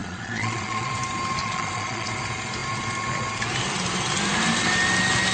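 Electric mixer beating pumpkin cheesecake filling in a bowl, its motor whining steadily. A little past halfway the speed is turned up and the whine steps higher and climbs, following the start-slow-then-build-up way of mixing.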